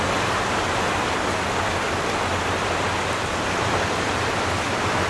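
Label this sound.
ocean waves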